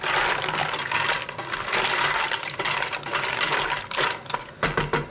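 Mussels being stirred in a steaming pan: shells clattering against each other and the metal pan over a continuous hiss, with a few sharper clacks near the end.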